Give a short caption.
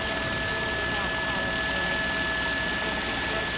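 Helicopter engine and rotor noise heard from inside the cabin: a steady rushing drone with a constant high whine and a rapid low beat.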